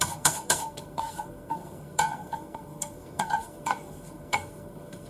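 Chopsticks tapping and scraping inside a tilted white saucepan as stuck-together noodles are worked out into a strainer: irregular sharp clicks with a short ring, quick at first, then sparser, stopping about four and a half seconds in.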